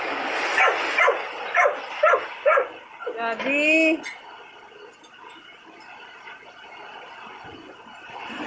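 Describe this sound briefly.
Heavy typhoon rain pouring steadily.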